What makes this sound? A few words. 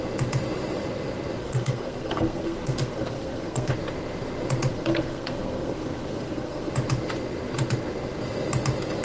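keyboard and mouse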